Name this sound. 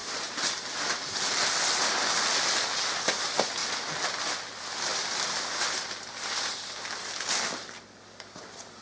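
inflatable fabric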